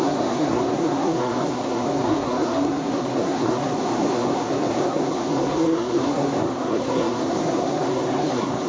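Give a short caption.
TIG welding machine switched on and running, a steady mechanical hum that starts abruptly; no arc is struck yet.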